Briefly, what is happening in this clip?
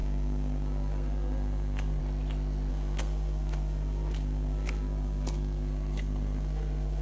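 Steady electrical mains hum, the loudest sound, with scattered small clicks and smacks of fried rice being mixed by hand on a plate and chewed.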